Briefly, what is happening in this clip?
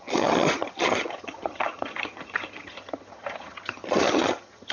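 Close-up eating sounds: rapid crisp crunching of chonggak (ponytail radish) kimchi being chewed.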